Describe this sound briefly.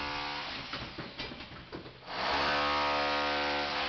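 A motor running with a steady pitched hum.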